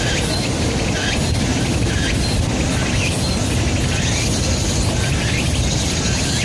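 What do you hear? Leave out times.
Cicadas calling in the summer forest canopy.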